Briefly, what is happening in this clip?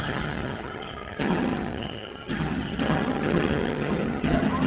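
A handball bouncing on the wooden floor of a sports hall.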